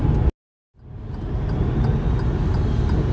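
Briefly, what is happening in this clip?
Car cabin noise while driving: steady low engine and road rumble.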